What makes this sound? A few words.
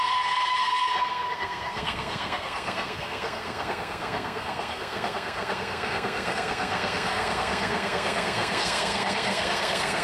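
steam train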